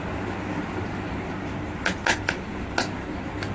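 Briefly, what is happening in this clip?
Miniature stainless-steel toy pots and bowls clinking as they are taken out and set down.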